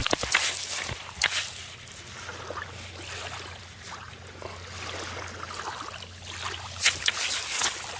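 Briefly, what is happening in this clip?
Water washing and trickling over a shingle beach, with irregular clicks and crunches of pebbles.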